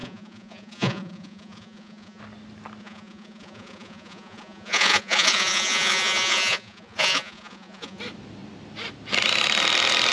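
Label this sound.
impact driver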